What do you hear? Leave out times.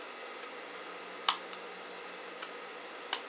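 Scissors snipping into the corner of a welt pocket piece to clip it at an angle.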